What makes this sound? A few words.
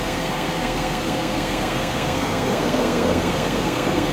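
boring mill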